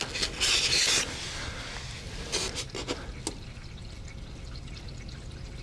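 Soft handling rustle, then a few light clicks as the power cord and control-panel buttons of a SetPower 12 V compressor fridge are worked to switch it on, over a faint steady background.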